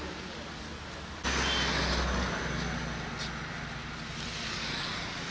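Street ambience: a low vehicle rumble and indistinct voices. The level jumps suddenly about a second in and again near the end.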